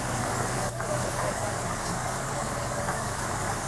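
Off-road vehicle's engine idling steadily, with a steady rush of noise over it.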